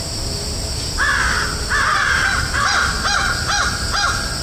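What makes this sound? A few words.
crow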